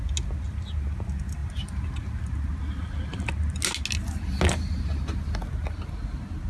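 Wire cutters snipping the copper wire of a three-turn 2.4 GHz helical antenna coil, trimming it to lower the antenna's VSWR: two sharp metallic clicks under a second apart near the middle, over a low steady hum.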